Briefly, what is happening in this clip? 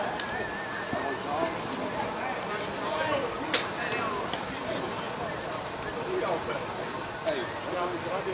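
Voices of players and spectators calling across an open softball field, broken by a few sharp knocks.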